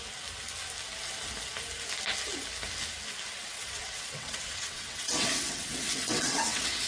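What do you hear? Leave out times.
Potato wedges sizzling in hot oil in a metal wok, with a metal spatula stirring and scraping against the pan in repeated short strokes.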